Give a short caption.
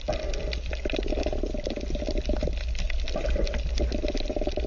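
Underwater sound picked up by a camera on a coral reef: a steady rush of moving, bubbling water with a low rumble and many scattered sharp clicks and crackles.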